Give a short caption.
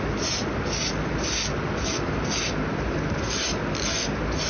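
Sandpaper rubbing in quick fine strokes over a small diecast metal model-car part.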